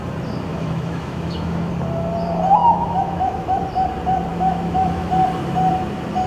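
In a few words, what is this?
zebra dove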